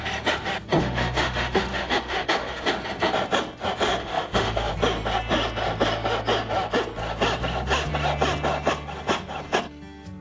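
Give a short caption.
Backsaw cutting by hand through a small wooden board in steady back-and-forth strokes.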